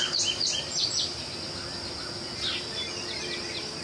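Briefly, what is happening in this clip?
Woodland ambience: a steady high-pitched insect drone.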